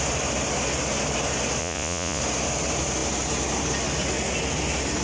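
Tractor-driven maize sheller running steadily under load while cobs are fed in, powered through its drive shaft by a Massey Ferguson 260 tractor's diesel engine. A continuous dense mechanical noise with a low hum underneath, holding an even level.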